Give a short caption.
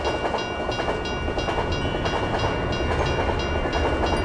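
A railroad crossing bell rings rapidly and steadily while a passenger train rumbles and clatters past over the crossing.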